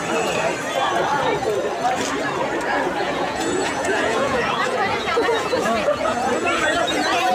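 Crowd chatter: many people talking at once in a steady babble of overlapping voices, with no single clear speaker.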